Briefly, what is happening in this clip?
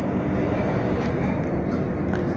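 A steady low background hum, with a few light clicks and scrapes of a bowl against a wok as stir-fried lettuce and mushrooms are scooped out.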